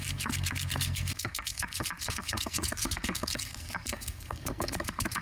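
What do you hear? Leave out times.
Stone roller grinding ginger on an ammi (flat stone grinding slab): dense runs of crunching, scraping clicks as the roller is rocked back and forth over the paste.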